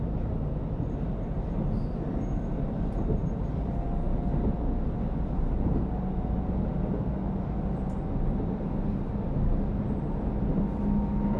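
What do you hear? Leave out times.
Running sound inside a Shinkeisei Series 8900 motor car with Mitsubishi IGBT-VVVF traction control: a steady rumble of wheels on rail.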